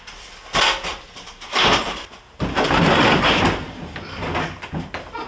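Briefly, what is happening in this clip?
Thule hard-shell plastic roof cargo box being handled and pulled off a wooden shelf.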